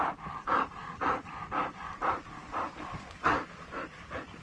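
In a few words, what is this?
dog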